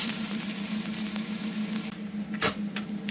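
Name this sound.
frying food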